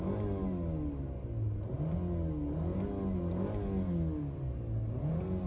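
Car engine being revved by the gas pedal, heard from inside the cabin: the revs climb and fall back again and again, several times in a few seconds.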